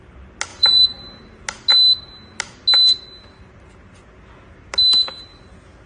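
Re・De Pot electric pressure cooker's control panel beeping as its buttons are pressed: four short, high beeps, each just after a small click, the first three about a second apart and the last one after a longer pause, when warming mode is selected and started.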